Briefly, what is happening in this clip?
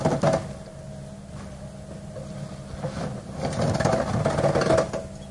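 Hydraulic concrete crusher jaws on an excavator crushing concrete slabs.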